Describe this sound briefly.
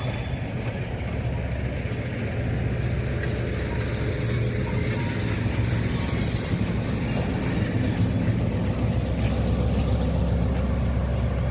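Diesel switcher locomotive running as it pulls a string of covered hopper cars past, a steady low engine drone over rolling wheel noise.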